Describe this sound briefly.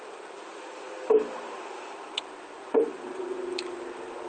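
A drum struck in a slow, steady beat.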